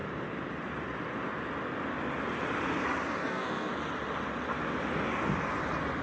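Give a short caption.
Road traffic: cars passing along the street.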